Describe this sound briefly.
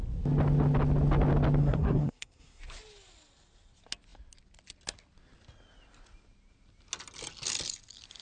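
Bass boat running at speed.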